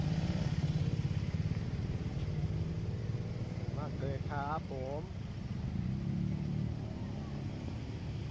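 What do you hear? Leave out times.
Busy street crowd and traffic.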